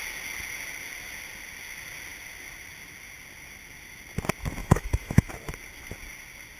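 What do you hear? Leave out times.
Steady rushing noise of water and air as an inflatable raft slides down a water-coaster tube.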